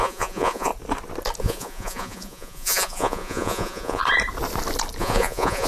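Close-miked chewing, biting and mouth smacking of chicken and wild mushroom curry with rice, made up of many short clicks and crackles. Fingers squish through the curry and rice about three and a half seconds in.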